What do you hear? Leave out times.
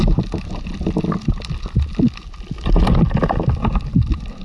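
Underwater sound heard through an action camera's housing: muffled, uneven surges of sloshing and gurgling water with many scattered sharp clicks.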